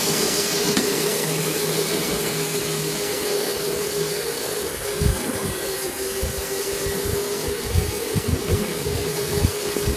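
Steady whine of the small electric motors in modified ride-on toy vehicles (a 36 V Power Wheels car and a 24 V mini moto) over a rushing hiss of movement. Irregular low thumps join in from about halfway.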